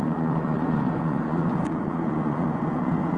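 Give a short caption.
Steady cabin noise inside a Boeing 737-800 in flight: the low drone of its CFM56-7B turbofan engines and the rush of air past the fuselage.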